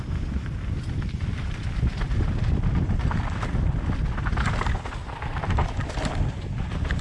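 Wind buffeting a helmet-mounted camera's microphone during a fast mountain bike descent on dry dirt singletrack, a steady low rumble, with the tyres on the dirt and the bike clattering over bumps in many short clicks and knocks.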